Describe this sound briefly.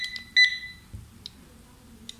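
SUNLUX XL-9309 wireless barcode scanner giving six short, high good-read beeps, each one marking a successful decode of a GS1 DataBar barcode on a test card. The beeps come at uneven intervals, two of them in quick pairs, with faint clicks in between.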